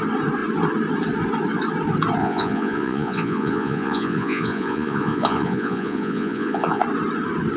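Slate pencil being bitten and chewed: irregular, crisp little crunches and clicks, several a second at times, over a steady background noise.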